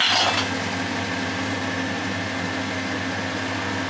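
Steady machine-like hum in a kitchen, with a faint even hiss under it, and one short noisy burst about a quarter second in.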